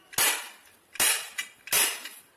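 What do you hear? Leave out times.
A husked coconut being cracked open by striking its shell with a blade.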